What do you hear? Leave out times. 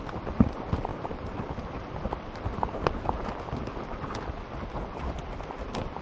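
Horses walking on a grassy dirt trail, heard from the saddle: irregular hoof thuds and sharp clicks and creaks of saddle and tack over a steady rustling.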